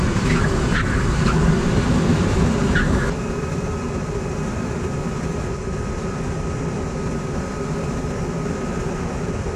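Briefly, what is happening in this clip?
Air Tractor crop duster's turboprop engine and propeller with heavy wind rush, heard from a wing-mounted camera as the plane comes in, lands and rolls out; a faint high whine slowly falls in pitch.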